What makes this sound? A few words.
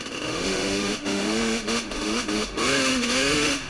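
motorcycle engine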